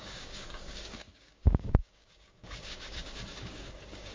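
Paper towel soaked in glue remover rubbing on a compact camera's body, wiping off its sticky, degraded rubber coating: a faint, steady scrubbing. About one and a half seconds in it stops briefly, with two short low thumps close together, then starts again.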